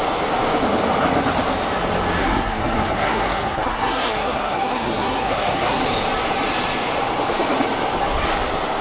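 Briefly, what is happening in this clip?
Freight train hauled by a JR Freight electric locomotive passing close by, its wagons running loudly over the track with wheel clatter at the rail joints and a steady tone.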